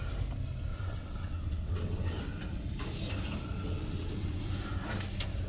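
Old Westinghouse elevator car travelling upward, with a steady low hum and rumble. A single sharp click comes near the end.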